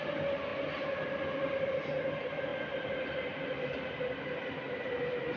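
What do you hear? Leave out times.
Inside a moving 81-541.2 metro car: a steady rumble and clatter of wheels on rail.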